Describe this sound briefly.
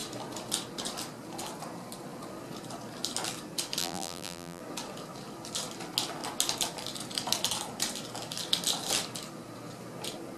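Ragdoll kittens pouncing and scrabbling on a rug after a wand toy: rapid, irregular clicking and scratching of paws and claws, in clusters.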